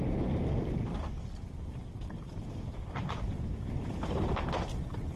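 Mountain bike ridden fast down a dirt trail: wind buffeting the helmet camera's microphone over the low rumble of the tyres, with a few sharp rattles of the bike over bumps about three seconds in and a louder cluster near the end.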